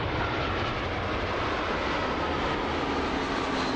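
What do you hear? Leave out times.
Airbus A320-200 jet engines at approach power as the airliner passes low overhead on final approach, a loud steady jet noise with a whine that bends in pitch as it goes by.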